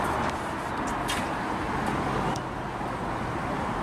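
Steady outdoor background noise with a few short sharp knocks, the plainest about a second in.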